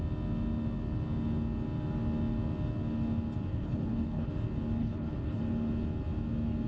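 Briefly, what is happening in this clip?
Boeing 737-800's CFM56-7B turbofan engines heard inside the cabin during the climb-out after takeoff.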